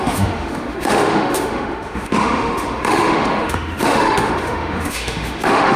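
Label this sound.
tennis racket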